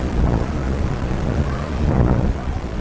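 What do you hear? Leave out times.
Wind buffeting the microphone over surf washing onto a beach.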